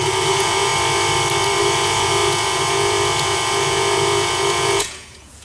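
Electric kitchen mixer motor running steadily as it beats melted chocolate into butter and icing sugar for a fudgy chocolate icing, switched off about four and a half seconds in. A couple of light clicks follow near the end.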